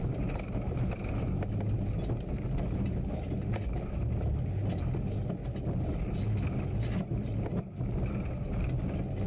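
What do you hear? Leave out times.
Mitsubishi 4x4's engine working hard without a break, very loud and heavy in the low end, heard from inside the cab while it is driven over rough off-road ground.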